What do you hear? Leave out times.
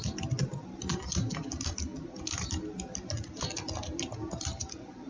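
Typing on a computer keyboard: an irregular run of keystroke clicks with brief pauses between bursts.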